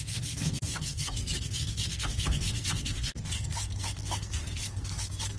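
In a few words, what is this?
scrub brush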